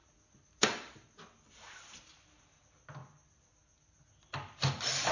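A sharp plastic snap about a second in as the washing machine's drain pump cover is pried open with a flathead screwdriver. Near the end a cordless drill/driver runs briefly, backing out the screw of the bottom plastic panel.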